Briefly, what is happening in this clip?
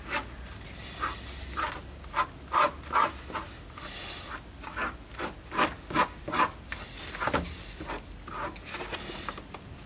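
A pine scabbard core sanded by hand on a sheet of sandpaper.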